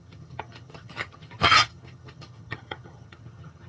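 Light clicks and taps of kitchen utensils and a glass plate on a stone countertop, with one louder, brief clatter about one and a half seconds in, as a slice of chilled dessert is served.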